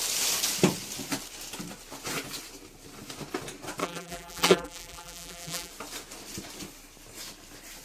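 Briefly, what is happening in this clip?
Miniature pinschers rooting around in a cardboard box.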